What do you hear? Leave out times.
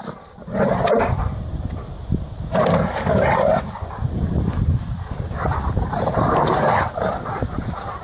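Two Bernese Mountain Dogs barking and yipping in short, irregular bursts as they play-fight.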